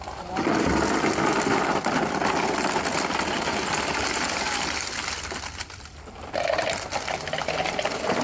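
Small plastic balls pouring from a plastic tub into another tub and spilling onto a floor covered in more balls: a dense, continuous clatter. It runs in two long pours, with a short break about six seconds in.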